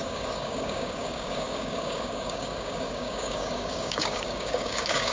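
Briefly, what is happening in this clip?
Steady drone of a motor running at an even pitch.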